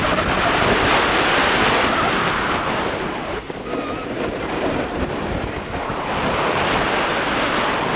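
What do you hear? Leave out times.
Snowboard sliding and scraping over hard, tracked piste snow, a rushing hiss that swells and eases in long waves, mixed with wind buffeting the microphone.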